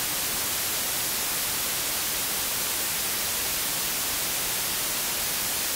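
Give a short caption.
Loud, steady static hiss, like white noise, with no change in level or pitch throughout.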